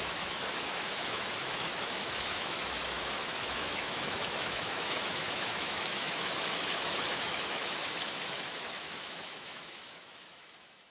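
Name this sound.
rain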